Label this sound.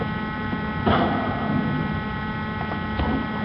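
hum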